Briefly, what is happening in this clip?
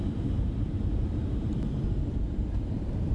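Steady low rumble of engine and airflow noise inside a jet airliner's cabin during its descent to land.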